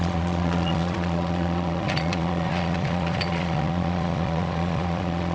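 Toyota Celica rally car's engine idling steadily, with a few light clicks about two to three seconds in.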